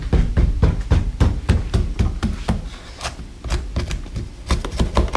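Knife blade slicing and sawing through a duct-taped cardboard package, an irregular run of short sharp clicks and scrapes, several a second.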